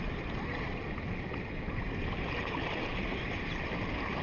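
Shallow surf washing in and swirling, a steady rush of water that grows louder in the second half.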